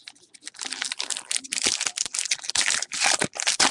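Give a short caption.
A 2013 Topps Gypsy Queen baseball card pack being torn open by hand, its wrapper crinkling and ripping. Short rustles come first as the pack is taken from the box.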